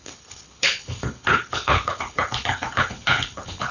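Irregular metal clicks and knocks, about a dozen between half a second in and near the end, as the housing and rotor of a small brushed permanent-magnet DC motor are worked loose by hand.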